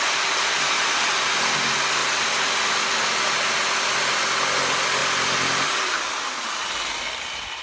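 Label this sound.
power saw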